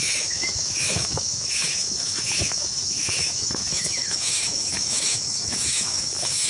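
Insects trilling steadily, with a pulsing chirp repeating about twice a second, over scattered light clicks and rustles of goats moving on dry straw and dirt.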